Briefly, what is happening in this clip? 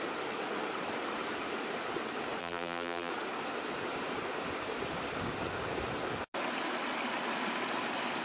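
Shallow stream rushing over rocks, a steady wash of flowing water.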